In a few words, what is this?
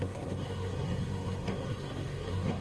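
tensile tester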